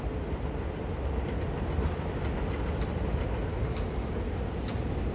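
R188 subway train running on the track with a steady low rumble; in the second half, four sharp clicks come about a second apart.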